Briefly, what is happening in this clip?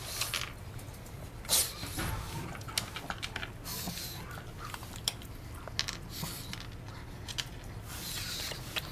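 A pug chewing a crunchy bone-shaped dog biscuit, with irregular short crunches and clicks throughout.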